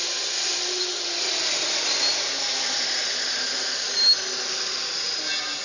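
Motor-driven hydraulic pump running steadily to power a hydraulic lug crimper, a loud even motor noise with a faint high whine. There is a brief louder burst about four seconds in.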